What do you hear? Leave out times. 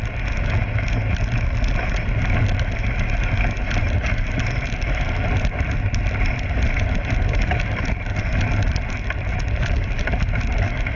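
Steady rushing noise of a dogsled gliding over packed snow, with wind buffeting the microphone.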